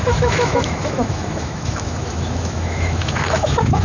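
Hens clucking: a quick run of about five short clucks in the first second, then only soft background. A few knocks come near the end.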